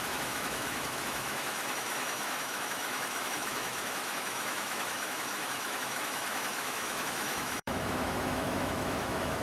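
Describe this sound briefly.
Ship's original 1964 main diesel engine running, a loud, steady engine-room din.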